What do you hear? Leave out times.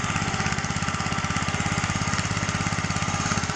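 Small lawn-tractor engine running steadily under load while pulling a heavy trailer.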